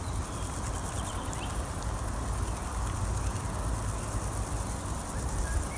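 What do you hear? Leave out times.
Meadow insects chirring: a steady, high, fast-pulsing hum over a low rumble, with a few faint bird chirps.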